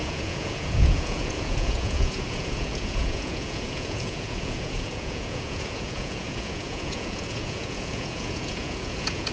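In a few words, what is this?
tapping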